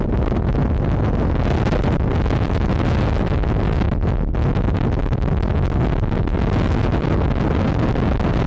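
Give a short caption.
Wind buffeting the microphone, a steady low rumble.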